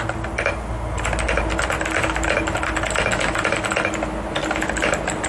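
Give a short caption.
Fast typing on a CIY Tester68 mechanical keyboard with clicky Outemu Blue switches, XDA-profile PBT keycaps and foam under the plate and PCB: a dense, rapid stream of crisp key clicks at about 100 words a minute.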